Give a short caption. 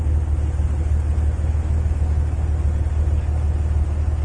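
Vehicle engine idling steadily: a low, even hum that holds at one pitch, with no revving.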